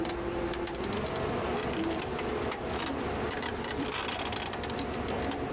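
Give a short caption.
Heavy diesel engine of the recovery machinery running under load.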